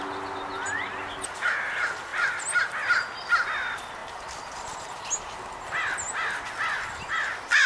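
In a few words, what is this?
jay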